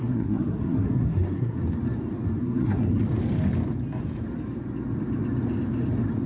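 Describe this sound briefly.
Steady low engine and road rumble of a Ford Transit minibus on the move, heard from inside its cabin, with a few faint rattles and clicks.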